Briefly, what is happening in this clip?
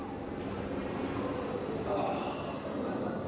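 Indiana Jones Adventure ride vehicle running along its track in a dark stretch of the ride.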